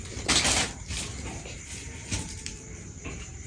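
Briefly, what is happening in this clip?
Soft rustling and handling noises from garments being picked up and moved.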